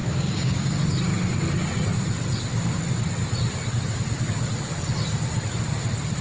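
Outdoor ambience: a steady low rumble, a steady high-pitched insect drone, and scattered short bird chirps.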